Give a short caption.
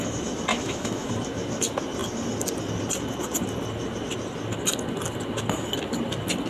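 Close-miked eating sounds: grilled chicken pulled apart by hand and eaten, heard as scattered sharp clicks and crackles over a steady low background noise.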